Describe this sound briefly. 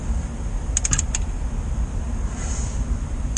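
Short bursts of rapid metallic clicking, about six in all, as the Mini Cooper S engine's crankshaft is turned over by hand with the oil pan off, over a steady low hum. This is the hunt for a knock inside the engine, which the mechanic suspects may come from a piston pin or the main bearings.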